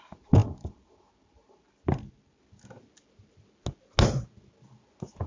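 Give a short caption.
Irregular knocks and clicks, about seven in all, spaced unevenly with quiet between them.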